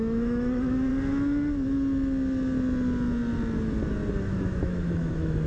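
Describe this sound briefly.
Suzuki Bandit 600's inline-four engine and exhaust, heard from the rider's seat over wind rumble, revving up and down with the throttle.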